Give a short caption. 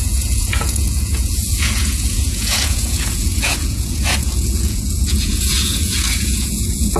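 Food sizzling on a metal grill grate over campfire coals, with a scatter of sharp crackles and pops.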